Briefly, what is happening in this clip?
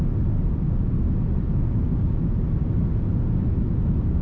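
Steady low rumble of road and wind noise inside the cabin of a 2024 Mercedes-Benz C220d diesel saloon on the move, holding at an even level with no change in pace.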